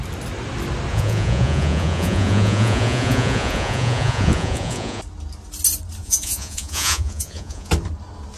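A motor vehicle's engine rising in pitch as it accelerates over a low rumble, with a knock. Then the sound changes abruptly to a quieter low rumble with scattered clicks and rattles.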